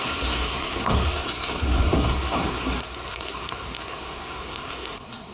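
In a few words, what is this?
frying pasta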